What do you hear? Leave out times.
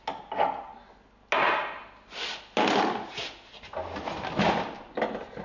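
Steel screws and bolts clinking and rattling as a hand rummages through metal parts trays picking pieces out. It comes in irregular bursts of sharp clinks.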